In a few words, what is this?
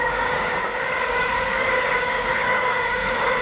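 freight train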